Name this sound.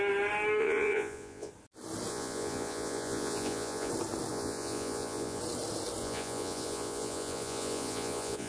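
cow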